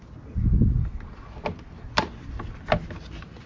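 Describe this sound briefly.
Rubber air intake duct and its plastic fittings being pushed onto the airbox and throttle body by hand, giving scattered sharp clicks and taps.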